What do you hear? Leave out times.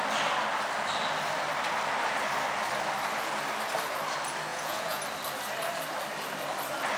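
Busy city street ambience.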